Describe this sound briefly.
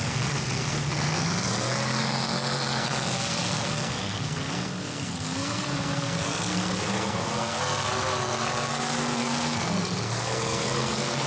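Engines of several demolition derby cars revving hard at once, their pitches rising and falling over one another above a constant din.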